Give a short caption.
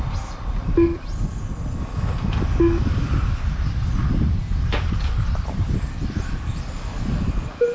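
1/10-scale front-wheel-drive touring cars racing around an asphalt RC track, with faint high motor whines rising and falling.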